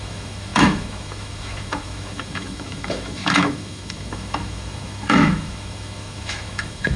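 Mechanical clicks of a Sankyo STD-1800 cassette deck being unloaded. A sharp clack as the eject key pops the cassette door open, a softer rattle about two seconds in as the cassette is lifted out, then the loudest clack as the door is pushed shut, and a last click near the end. A faint low hum runs underneath.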